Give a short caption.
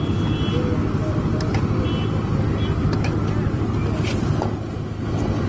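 Street-food stall ambience.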